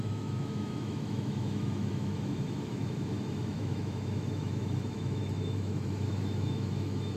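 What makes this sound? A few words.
aircraft engine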